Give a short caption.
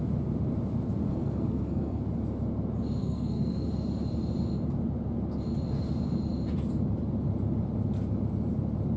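A KiHa 40 diesel railcar running on the line, heard from inside the cabin: a steady rumble of engine and wheels on the track.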